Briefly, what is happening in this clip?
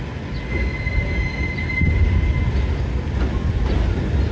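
An R143 subway train pulling into an elevated station: a low rumble of steel wheels on the el track that grows louder as it nears.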